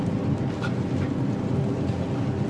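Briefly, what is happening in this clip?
Egg fried rice sizzling in a black wok while a metal spatula stirs, scoops and scrapes it, with scattered clicks and scrapes of metal on the wok over a steady hum.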